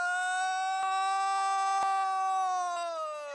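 One person's voice holding a single loud note for about four seconds, steady in pitch, then sinking as the breath runs out near the end.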